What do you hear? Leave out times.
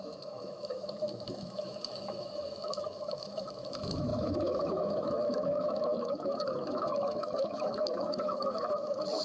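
Scuba diver breathing through a regulator underwater.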